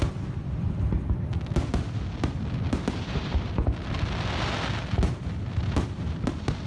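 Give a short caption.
Aerial fireworks display.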